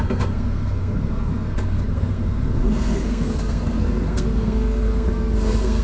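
Komatsu PC210 hydraulic excavator's diesel engine running steadily, heard from inside the cab, its note getting deeper about two and a half seconds in. A steady hydraulic whine joins in the second half as the arm lifts the hanging concrete hopper.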